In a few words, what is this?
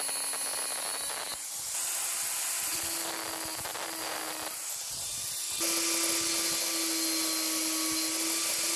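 angle grinder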